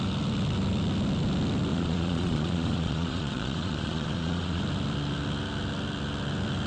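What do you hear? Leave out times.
Small high-wing propeller airplane in flight, its engine and propeller droning steadily as heard inside the cabin.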